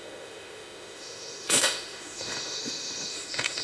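A single shot from a silenced .177 Daystate Mk IV air rifle: a sharp crack about one and a half seconds in, with a second hit a fraction of a second after it, the pellet striking the squirrel. Fainter clicks and high-pitched sounds follow.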